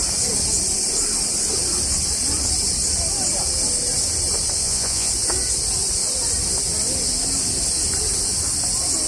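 Steady, high-pitched chorus of summer insects shrilling without a break, with faint distant voices underneath.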